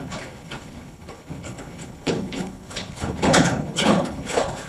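Sheet-steel floor patch panel being slid and pushed into place against the cab floor of a 1985 Chevy K10 during a test fit: scattered metal scrapes and clunks, louder from about halfway in.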